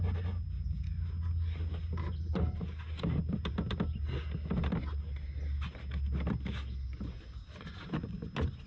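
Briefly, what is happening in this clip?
A hard plastic intake airbox knocking, clicking and scraping against the engine bay as it is worked down into place.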